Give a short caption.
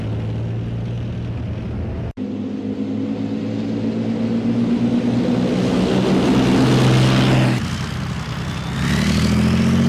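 Leopard 2A6 main battle tanks' V12 diesel engines running as the tanks drive on a dirt track, the pitch rising and falling as they rev.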